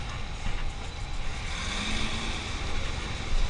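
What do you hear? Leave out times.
A vehicle horn sounding two short toots.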